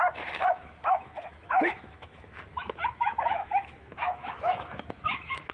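Hunting dog barking in a fast series of short, repeated barks.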